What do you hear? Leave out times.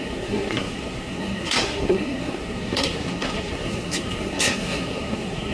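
Scattered clicks and knocks of gloved hands and parts working inside a stripped car door and its window mechanism.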